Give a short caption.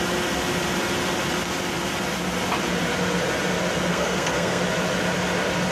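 A Kaeser AS 31 25 hp rotary screw air compressor running with a loud, steady machine hum.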